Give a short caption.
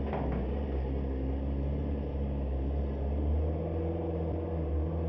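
An engine running steadily nearby, a loud, even, low drone.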